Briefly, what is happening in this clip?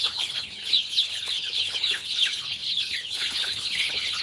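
A flock of young chickens cheeping continuously: a dense chorus of many overlapping high peeps.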